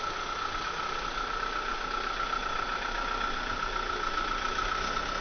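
A motorhome's engine running at low speed as the vehicle rolls in and idles, with a thin, steady high whine over it.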